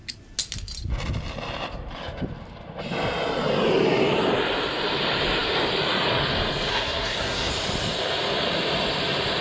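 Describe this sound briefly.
A few clicks.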